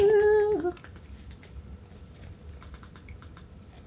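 A woman's voice holds one drawn-out word for about a second. Then come faint, light ticks and rustles as a flaky roti flatbread is pulled and torn apart by hand.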